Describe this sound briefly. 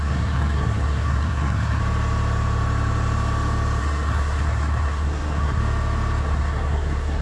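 Kubota L3301 tractor's three-cylinder diesel engine running steadily.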